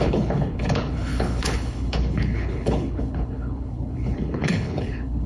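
Scattered small plastic clicks and taps as a three-prong rocker switch is pushed and worked into the tight cutout in an electric fireplace heater's plastic housing, the sharpest click about one and a half seconds in.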